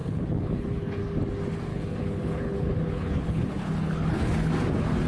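Wind buffeting the microphone and small wind-driven waves lapping in shallow water, over the faint steady drone of a distant motorboat engine.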